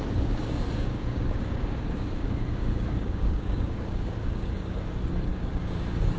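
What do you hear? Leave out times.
Motorcycle running along a city street while being ridden, a steady engine and road sound heard from the rider's position.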